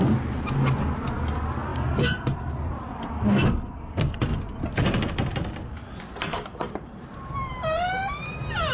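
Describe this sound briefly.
Heavy truck engine idling steadily, with scattered clanks and knocks.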